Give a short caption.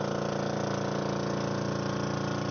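A narrow motorboat's engine running steadily at speed, over a constant hiss of water rushing past the hull.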